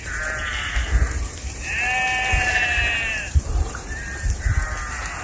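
Sheep bleating faintly: about four drawn-out calls, the second the longest and loudest. A soft low knock sounds just after the second call.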